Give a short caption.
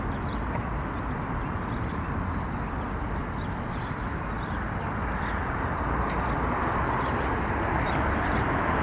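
Many short, high chirps from small birds, scattered throughout over a steady, broad rushing background noise.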